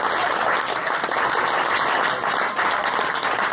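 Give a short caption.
Audience applauding, many hands clapping in a dense, steady patter.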